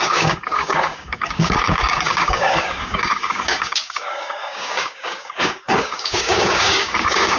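Close heavy breathing with scraping and rustling against rock, in irregular bursts with scattered knocks.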